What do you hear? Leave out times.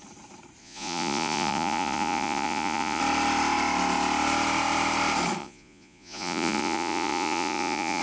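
Homemade model boat's 8cc four-cylinder V single-acting steam engine running fast at a steady pitch. It runs in several stretches: each one rises quickly in pitch as it starts, and the sound drops away briefly between them.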